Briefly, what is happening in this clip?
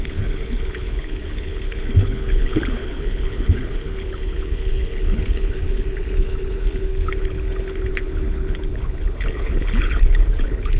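Underwater sound picked up by a camera in a waterproof housing.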